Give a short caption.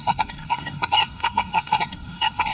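Nokta Legend metal detector in its Gold Field program, sounding a rapid, irregular run of short beeps as the coil sweeps over foil- and junk-filled ground. It is too busy a signal to pick out single targets.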